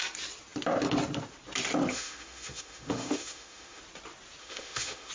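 Paper sticker sheets being handled and slid across a wooden tabletop: three short rustles about a second apart, the first the loudest, then fainter handling.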